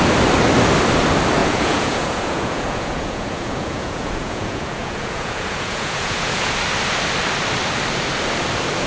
Koto island, Taiwan - sound of the waves
sound of the waves
Zoom H6 + Rode NT4
Lanyu Township, Taitung County, Taiwan, 29 October 2014, 11:55